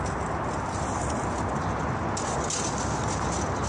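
Steady outdoor background noise with a low rumble and no clear single source, with a few faint clicks about two and a half seconds in.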